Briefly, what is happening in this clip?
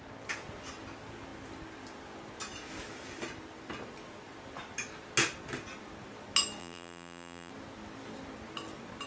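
Metal spoon and fork clinking and scraping against a plate and bowl while eating, in irregular light clinks.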